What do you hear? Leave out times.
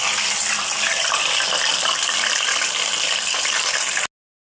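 Whole red tilapia sizzling as it fries in a pan of hot oil, a steady hiss with fine crackles.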